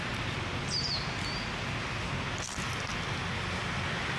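Steady outdoor background noise of distant road traffic, with a short high bird chirp about a second in and a single sharp click about halfway through.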